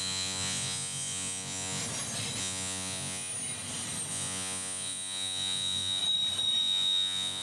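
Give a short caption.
Double-stack container train's well cars rolling past: a steady rumble of steel wheels on rail.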